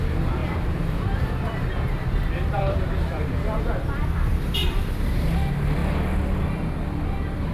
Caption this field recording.
Beverage shop, in front of the intersection, Traffic Noise, Sony PCM D50 + Soundman OKM II